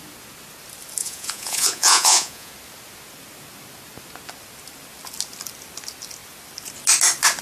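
Clear plastic sticky tape being peeled off its roll in short rasping pulls, a cluster about two seconds in and another near the end, with faint crinkling between them as the tape is wound around a thin perspex rod.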